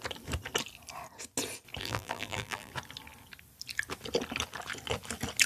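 A mouthful of raw oyster being chewed: a quick run of mouth clicks and smacks, with a brief lull about three seconds in.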